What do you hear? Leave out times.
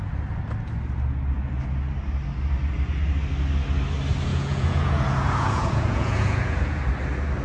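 Outdoor vehicle noise: a steady low engine hum.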